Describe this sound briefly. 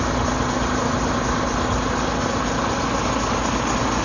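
DAF XF106 tractor unit's Paccar MX-13 straight-six diesel idling steadily.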